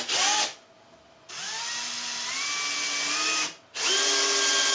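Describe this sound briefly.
Cordless drill-driver driving screws into a wooden two-by-four. A few knocks come first.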